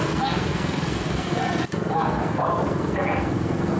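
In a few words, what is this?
vehicle engine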